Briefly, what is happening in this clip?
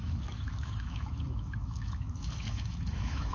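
Shallow muddy water sloshing, splashing and trickling as a woven bamboo scoop basket is swept through a flooded rice field and lifted, the water draining out through the weave. A steady low rumble runs underneath.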